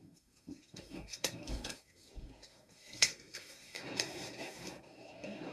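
Hands unwrapping a small wrapped cosmetic item: rustling of the wrapping with scattered light clicks and taps, the sharpest about three seconds in.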